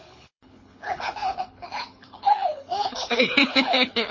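A baby laughing: a few squealing sounds, then a run of quick belly laughs about three seconds in.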